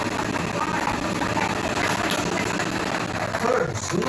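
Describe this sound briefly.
Air-blown lottery draw machine running: a steady rush of air with many small plastic balls clattering against the clear drum. It starts abruptly.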